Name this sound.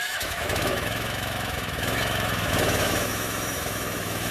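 sawmill engine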